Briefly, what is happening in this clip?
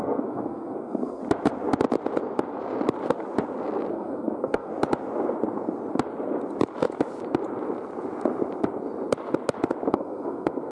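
Many fireworks and firecrackers going off at once: a continuous rumble of overlapping bangs, with many sharper cracks scattered throughout.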